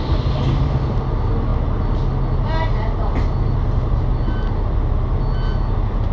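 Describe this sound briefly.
Diesel engine of an Alexander Dennis Enviro500 MMC double-decker bus (Cummins L9 six-cylinder) idling at a stop, heard from the upper deck.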